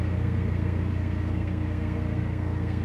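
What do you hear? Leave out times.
A narrowboat's inboard diesel engine running steadily, a constant low drone.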